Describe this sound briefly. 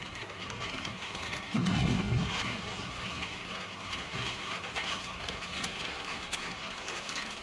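Heavy rain falling steadily.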